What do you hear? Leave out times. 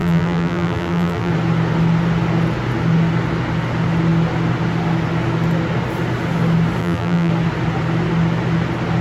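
Steady drone of cleanroom air handling: an even rush of air under a low hum held at two or three steady pitches.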